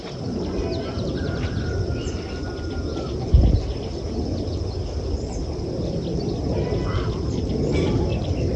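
Outdoor ambience: a steady low rumble, a thin steady high buzz, and faint scattered bird chirps, with one dull thump about three and a half seconds in.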